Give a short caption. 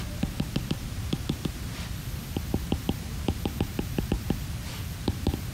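Stylus tip tapping on a tablet's glass screen while drawing dashed lines.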